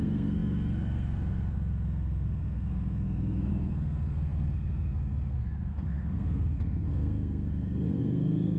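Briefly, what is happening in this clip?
Harley-Davidson V-Rod Muscle's liquid-cooled V-twin running through V&H Competition Series slip-on mufflers with the catalytic converters removed, holding a steady note under way.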